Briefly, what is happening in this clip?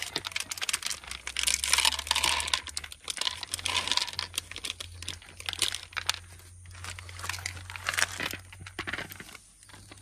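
Stray cats eating dry food.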